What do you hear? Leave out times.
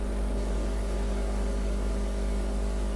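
Steady electrical mains hum with faint hiss, unchanging throughout.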